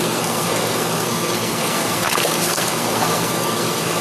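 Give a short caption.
Water trickling steadily into a mud wallow, with a few brief soft splashes scattered through as a pot-bellied pig shifts in the wet mud.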